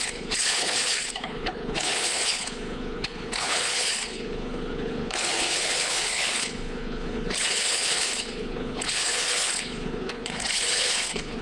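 DeWalt cordless electric ratchet running in about eight short bursts of roughly a second each, backing bolts out one after another.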